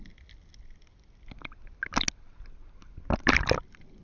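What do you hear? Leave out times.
Muffled underwater water noise picked up by a submerged camera.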